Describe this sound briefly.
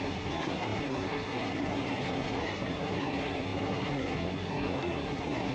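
Commuter train running along the track with a steady, continuous noise.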